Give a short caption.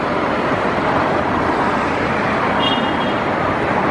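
Passenger train hauled by an HXD1D electric locomotive approaching and rolling past, a steady rumble of wheels on rails.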